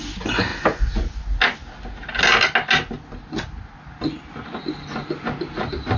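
Steel heater turret plate being set into a hole in a plywood van floor with bolts through its holes: scattered knocks and scrapes of metal on wood, loudest in a scraping rattle about two and a half seconds in.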